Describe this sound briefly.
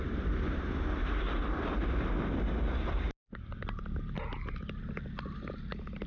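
Small boat running on open water behind a 25 HP Yamaha two-stroke outboard, with wind buffeting the microphone over the steady engine and hull noise.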